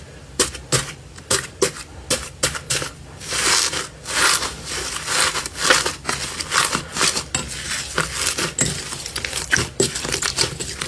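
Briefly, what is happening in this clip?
Hands squeezing, stretching and pressing slime, including slime packed with foam beads, make a dense run of small crackles and pops.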